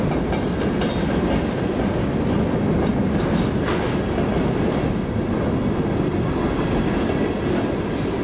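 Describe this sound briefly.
Freight train cars (boxcars, covered hoppers and tank cars) rolling past: a loud, steady rumble of steel wheels on rail.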